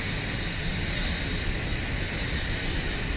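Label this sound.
spray gun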